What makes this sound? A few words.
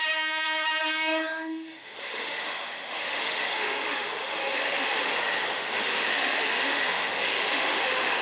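train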